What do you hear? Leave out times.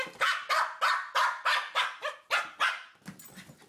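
A corgi barking in rapid runs while it attacks a large rubber ball.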